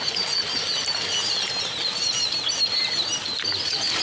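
Small birds chirping over and over in a steady stream of short high calls, with a few sharp clicks from hands working the rice on banana leaves about three and a half seconds in.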